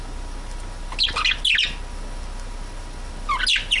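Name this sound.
budgerigar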